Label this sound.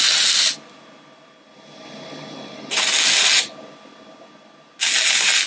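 MIG welder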